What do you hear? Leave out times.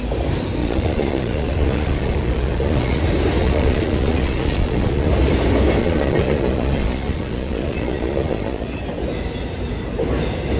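Freight train of autorack cars passing at close range: the steady rumble of steel wheels on rail.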